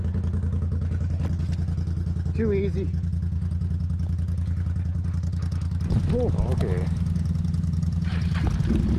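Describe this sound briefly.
Can-Am Renegade XMR 1000R ATV's V-twin engine running at a steady low speed, holding one even pitch while the quad crawls along the trail.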